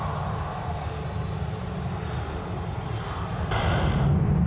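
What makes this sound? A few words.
jet engine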